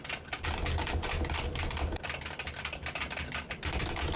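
Fast typing on a computer keyboard: a dense, continuous run of key clicks. It is heard through a Blue Yeti condenser microphone, switching partway through to a RODE PodMic dynamic microphone.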